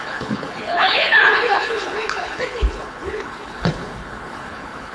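Footballers' voices calling out on the pitch for a couple of seconds, then a single sharp thud of a football being kicked about three and a half seconds in.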